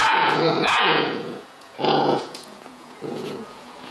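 Husky puppy barking in fright at a laptop: two loud barks in the first second, then softer ones about two and three seconds in.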